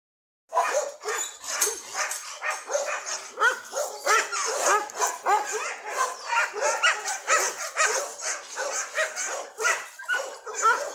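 A small dog yapping and yelping non-stop, two or three short barks a second, starting about half a second in.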